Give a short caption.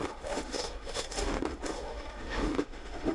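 Hard ice being crunched between the teeth close to the microphone.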